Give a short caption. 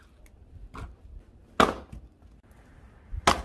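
Firewood being chopped.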